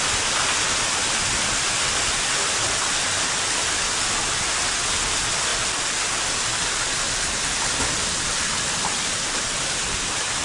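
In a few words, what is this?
hail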